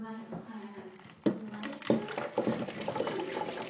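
A knock about one and a half seconds in, then chilled coffee pouring from a metal cocktail shaker into a glass jar.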